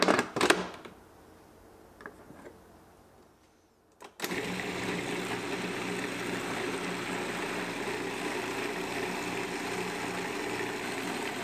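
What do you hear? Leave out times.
A few knocks.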